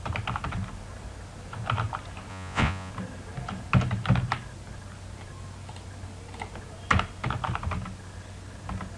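Computer keyboard typing in short bursts of keystrokes with pauses between them, over a low steady hum.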